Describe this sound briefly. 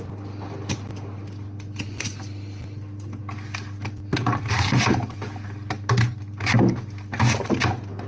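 Potatoes being peeled with a handheld vegetable peeler: a run of quick, light scraping strokes and clicks.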